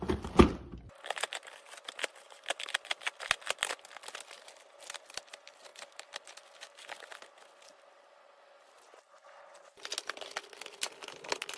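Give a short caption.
A dog tearing open LEGO packaging with its teeth and paws: cardboard ripping and plastic bags of bricks crinkling, in a dense run of irregular rustles and sharp snaps.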